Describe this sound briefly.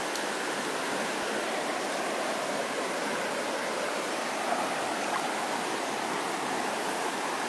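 Water rushing over the rocks of a shallow jungle stream: a steady, even rush.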